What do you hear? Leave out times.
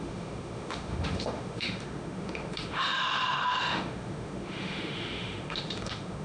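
A man drinking beer: a few soft clicks and swallows.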